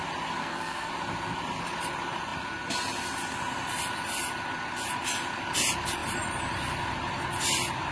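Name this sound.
truck engine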